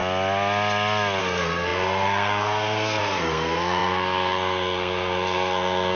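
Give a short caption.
Backpack brush cutter's small petrol engine running at high speed while cutting grass and weeds.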